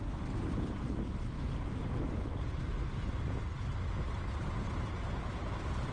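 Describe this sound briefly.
Engine of a truck-mounted crane running steadily while it hoists and lowers a net bag of herring, with wind buffeting the microphone.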